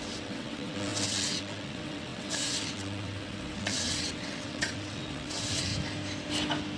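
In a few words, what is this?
knife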